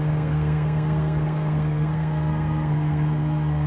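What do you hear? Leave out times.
Boat engine running steadily at speed under way, with a few small shifts in pitch.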